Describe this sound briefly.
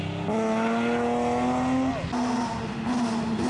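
BMW M3 E36 rally car's straight-six engine at full throttle, its pitch climbing, dropping at gear changes and climbing again.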